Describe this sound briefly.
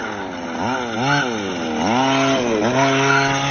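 Large-scale RC short-course truck's small two-stroke gas engine being driven hard, revving up and dropping off again and again, with a few longer held high-revving runs.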